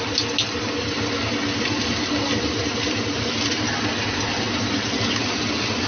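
Raw potato sticks deep-frying in very hot oil in an iron kadai, giving a steady bubbling sizzle. There are two sharp little pops about half a second in.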